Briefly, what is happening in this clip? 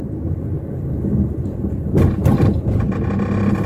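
Car driving, heard from inside the cabin: a steady low rumble of engine and tyres on the road.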